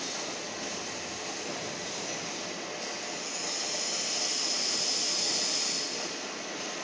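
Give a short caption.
Drive motor and gearing of a column-and-boom welding manipulator running as the boom is moved, a steady mechanical whir with a high whine.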